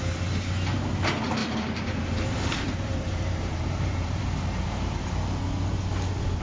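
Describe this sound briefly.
Sumitomo SH200 hydraulic excavator's diesel engine running steadily as the machine works.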